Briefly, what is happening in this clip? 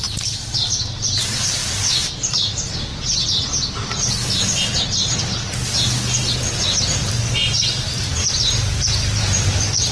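Small birds chirping over and over, above a low steady hum. Several short hissing bursts come from a hand-pump pressure sprayer misting the grass.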